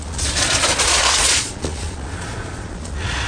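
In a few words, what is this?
paper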